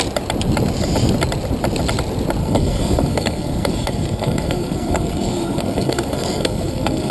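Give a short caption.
Handcycle rolling along a paved street: wind buffeting the microphone and a steady road rumble, with frequent irregular clicks and rattles from the bike.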